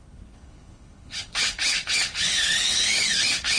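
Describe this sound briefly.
Cordless screw gun driving small self-tapping screws that hold the latch plate into the edge of a steel door. A few quick trigger blips.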